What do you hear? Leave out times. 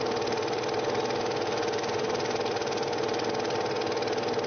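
Cine film projector running steadily: a constant mechanical whir with a steady hum.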